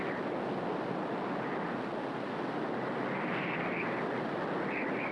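Soft, even rushing noise like wind or distant surf, swelling and easing slowly, with no drone motor heard.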